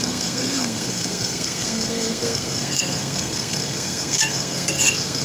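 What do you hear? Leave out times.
Crickets chirping in a steady, fast-pulsing high-pitched trill.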